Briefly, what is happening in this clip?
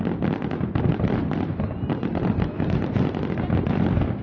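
New Year fireworks display: a dense, continuous barrage of overlapping bangs and crackles with no break.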